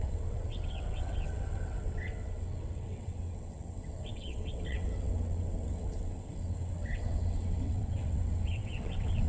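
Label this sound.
bulbul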